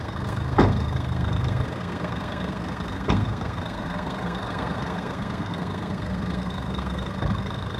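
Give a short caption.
Tandem-axle tipper trailer's steel dump body being lowered over a truck's steady idle.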